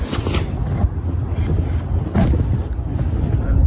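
Wind buffeting a phone's microphone as a steady, uneven low rumble, with a few brief rustles of jacket fabric brushing against it near the start and about two and a half seconds in.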